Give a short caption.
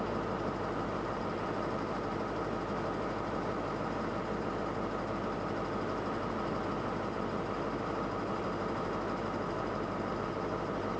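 Diesel train engine idling steadily, an even drone with a constant pitch and level.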